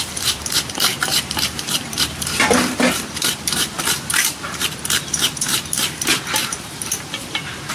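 Hand coconut scraper (a bottle cap on a wooden stick) rasping quickly and repeatedly against the meat inside a halved coconut shell, a few sharp scraping strokes each second, with the shreds dropping onto a steel tray.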